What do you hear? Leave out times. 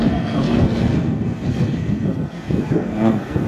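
Land Rover Defender 90's Td5 five-cylinder turbodiesel driven hard round a dirt track, its engine note rising and falling with the throttle. It grows loudest.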